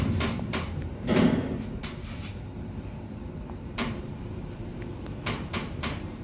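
Inside a moving Hyundai WBST 2 traction elevator car there is a low steady hum. A thump comes right at the start and a stronger one about one and a half seconds in, with scattered sharp clicks and knocks after.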